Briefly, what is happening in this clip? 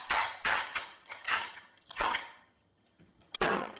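Hammer blows smashing a plastic ADSL modem on a hard floor.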